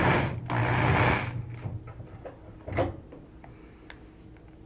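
Cordless drill-driver with a Phillips bit backing out a screw, running in two short spells of about a second each, followed by one faint click about three seconds in.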